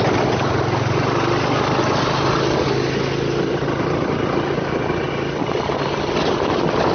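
Engine of a moving road vehicle running steadily, heard from on board as it drives along a rough village lane. The low engine hum drops away about two-thirds of the way through.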